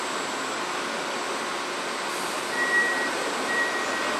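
Steady noise of a Toei 5300 series subway train standing at an underground platform with its doors open. Two short high beeps come about two and a half and three and a half seconds in.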